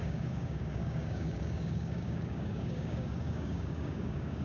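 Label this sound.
stock car engine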